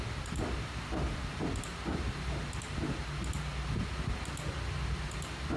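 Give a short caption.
Irregular runs of small, sharp clicks from xiangqi pieces being handled and tapped against each other and the board.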